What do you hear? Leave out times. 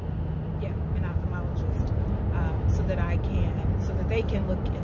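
Steady low rumble of a car, heard from inside the cabin, with a voice talking faintly over it in places.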